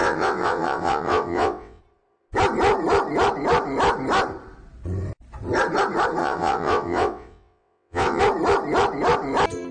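A dog barking in quick runs of about eight barks each, four runs with short pauses between them.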